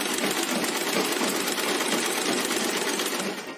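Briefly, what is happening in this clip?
Black domestic sewing machine running in one continuous stitching run through cotton blouse fabric, with a rapid, even needle chatter.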